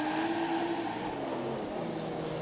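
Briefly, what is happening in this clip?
Drift cars' engines revving up and down hard, among them a BMW E30 running a V8 from an E39 M5, with tyres squealing and skidding.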